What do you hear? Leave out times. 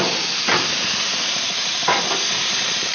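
Ham steaks sizzling on a very hot infrared gas grill: a steady hiss, broken by a few light knocks as a steak is moved on the grate.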